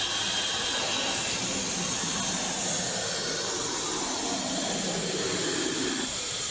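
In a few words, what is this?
motor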